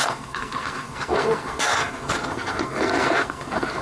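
Packing paper rustling and crinkling in short bursts as a wrapped bag is handled and lifted out of a styrofoam-lined shipping box.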